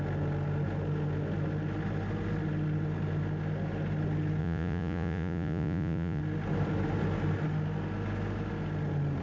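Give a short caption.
Bobcat CT230 compact tractor's diesel engine running steadily at working speed while driving a 60-inch King Kutter rotary mower through tall grass.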